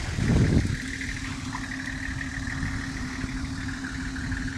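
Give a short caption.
Nissan Patrol 4x4's engine running at a low, steady speed as it crawls through deep muddy ruts.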